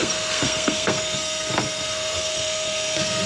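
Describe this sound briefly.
Vacuum cleaner running steadily, drawing close to 1200 W through an inverter off the van's battery, with a steady whine and scattered clicks and knocks.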